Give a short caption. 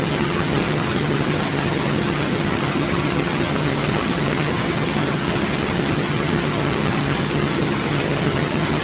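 Shallow rocky river running over small rapids: a steady rushing of water.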